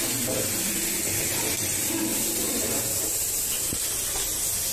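A steady soft hiss, with a faint click about two seconds in and another about four seconds in.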